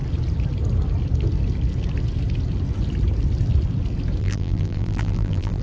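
Water splashing and sloshing against a small fishing boat at sea over a steady low rumble, with a couple of light clicks in the second half.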